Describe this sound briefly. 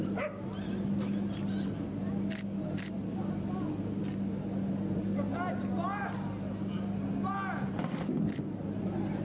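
Cadets hauling and unhitching a wheeled field gun and its limber, with knocks and clatter from the gun gear, most of them in the later part. Voices and shouts are heard over a steady low hum.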